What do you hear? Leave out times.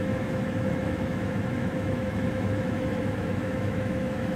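Kitchen extractor fan and oven running: a steady rushing noise with a constant mid-pitched hum.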